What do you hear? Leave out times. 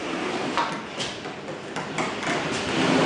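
Drywall flat box on an extension handle being run along a ceiling tape seam: a steady scraping swish as it spreads joint compound over the tape, with several sharp clicks along the way.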